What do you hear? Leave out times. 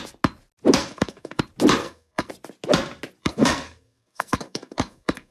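Racquetball play: a rubber ball struck by a racquet and bouncing off walls and floor, heard as a rapid, irregular series of sharp hits, some with a short echo.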